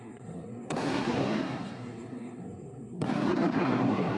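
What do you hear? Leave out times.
6-inch reloadable aerial firework shells firing and bursting.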